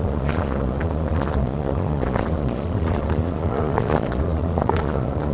Mostecká, Mariánské Radčice, Tschechien - village walk
a few hours later, in the dark... (Sony PCM D50, Primo EM172)